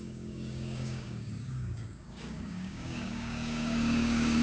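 A motor vehicle's engine running as a low hum, its pitch stepping up about halfway through and growing louder toward the end.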